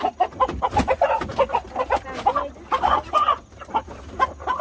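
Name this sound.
chicken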